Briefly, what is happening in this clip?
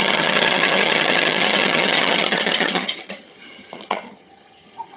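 Sewing machine stitching lace onto saree fabric.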